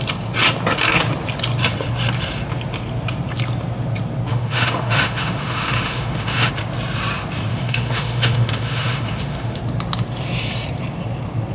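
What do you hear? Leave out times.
Close-up chewing and mouth sounds of someone eating fried rice, with short clicks and scrapes of a plastic spoon in a styrofoam takeout container.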